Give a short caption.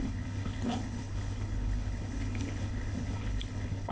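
Drinking soda from an aluminium can with faint swallows.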